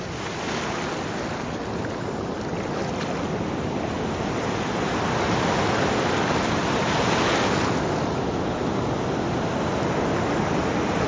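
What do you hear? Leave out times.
Small ocean waves breaking and washing up a sandy beach.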